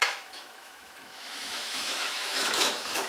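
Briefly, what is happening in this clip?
Quangsheng No.62 low angle jack plane taking shavings from a wild-grained spruce board.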